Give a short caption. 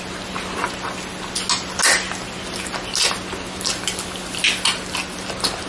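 Close-up chewing and eating sounds: irregular soft clicks and smacks of a mouth working on food, over a faint steady hum.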